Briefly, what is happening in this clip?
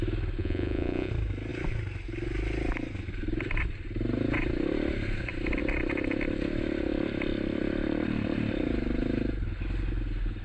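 Motorcycle engine running while riding.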